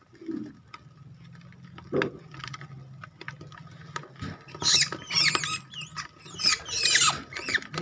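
Young long-tailed shrike (cendet) fledgling calling in rapid squeaky chirps, each falling steeply in pitch, about three a second, starting about halfway through.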